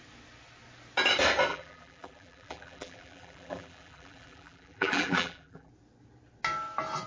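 Aluminium cookware clattering: an aluminium pot lid and a wooden spoon knocking against a large aluminium pot. There are three loud clanks, about one, four and a half, and six seconds in, with a few light knocks between; the last clank rings on briefly.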